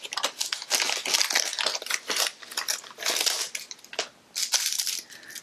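Resealable jewelry packaging pouches crinkling and crackling as they are handled and opened, with a brief lull a little after four seconds in.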